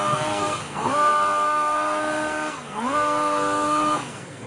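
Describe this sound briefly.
Stihl HS 82T two-stroke petrol hedge trimmer revving in short repeated bursts as it cuts, dipping briefly between bursts.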